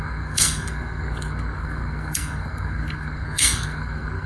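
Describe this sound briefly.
Folding pocket knife being snapped open and shut: four sharp metallic clicks of the blade slamming into its lock, spaced irregularly.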